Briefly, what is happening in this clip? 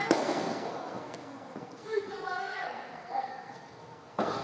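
A cricket ball being bowled and played in an indoor net: five sharp knocks of ball on bat, mat or netting, echoing in a large hall.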